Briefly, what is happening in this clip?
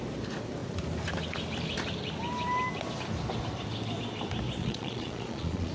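Outdoor ambience with birds chirping.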